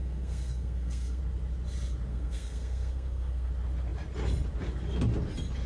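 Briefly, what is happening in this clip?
Interior sound of an Ikawa Line passenger coach running along the track: a steady low rumble with light, regular clicks of wheels over the rail.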